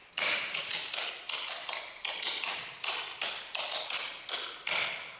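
Clogging shoes' taps striking a wooden dance floor in a quick rhythmic pattern, the Neutron clogging step, several sharp taps a second, each ringing briefly in a large hall. The taps stop near the end.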